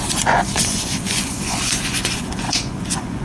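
A sheet of paper being folded and creased by hand on a tabletop: soft rustling broken by short crisp ticks, the sharpest about two and a half seconds in.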